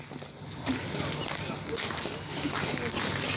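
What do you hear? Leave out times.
Footsteps of someone walking on a path: a few sharp, irregular taps.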